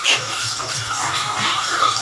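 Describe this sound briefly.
Water splashing and pouring as laundry is washed by hand in plastic basins, with water scooped and poured from a plastic dipper.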